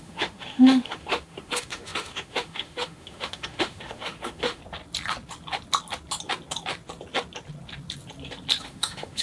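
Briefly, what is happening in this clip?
Close-miked chewing of a mouthful of food, a rapid run of mouth clicks and smacks.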